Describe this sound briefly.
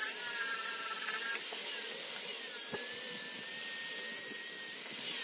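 Angle grinder with a sanding disc working the wooden grip and copper fitting of a sword hilt: a high whine that wavers in pitch.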